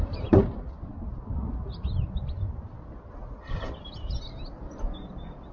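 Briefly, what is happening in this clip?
Stripped roundwood poles knocking as they are set down on a slatted wooden bench.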